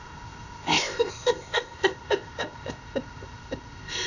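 A woman laughing heartily: a run of about eleven short 'ha' pulses, roughly four a second, each dropping in pitch. It ends in a drawn-out breathy note near the end.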